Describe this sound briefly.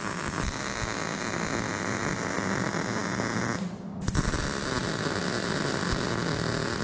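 MIG welder laying beads on thin 18-gauge sheet steel, welding a repair patch into rusted body structure: a steady frying hiss in three runs.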